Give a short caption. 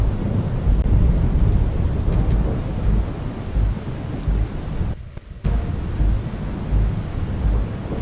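Thunderstorm.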